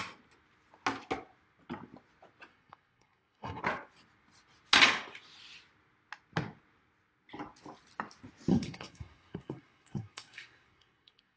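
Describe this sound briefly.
Hands handling and opening a cardboard trading-card box on a tabletop: a string of irregular knocks, clicks and scrapes as the box is gripped and its lid worked off.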